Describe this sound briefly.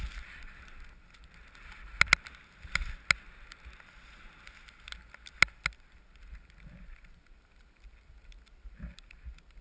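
Skis hissing through deep powder snow at a steady rush.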